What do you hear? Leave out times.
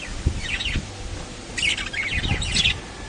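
Lovebirds chirping and squawking in short, sharp calls that come in clusters with brief gaps between them.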